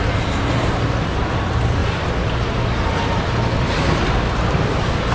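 Steady low hum and background noise, with a single sharp tap at the very start.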